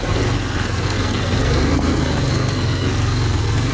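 Honda XR150L's single-cylinder four-stroke engine running steadily at low revs as the motorcycle rides slowly over a rough, rocky dirt track, with a few short knocks.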